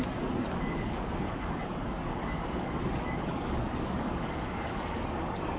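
Steady rushing wind noise buffeting the microphone outdoors as a thunderstorm approaches, heaviest and most irregular in the low end.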